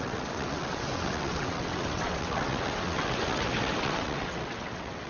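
Steady, even hiss with faint scattered ticks, easing slightly near the end.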